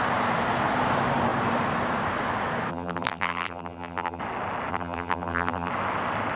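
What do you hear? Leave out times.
Road traffic passing on a city street, cars and an ambulance going by, swelling and fading as each passes.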